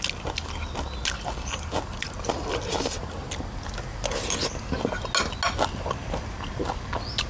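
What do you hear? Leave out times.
A person chewing and crunching food, close to a lapel microphone, with scattered small clicks and handling noises.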